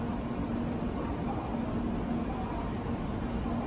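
Shinkansen train running with a steady rumble and an even low hum.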